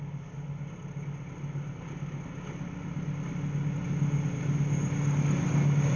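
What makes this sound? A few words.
train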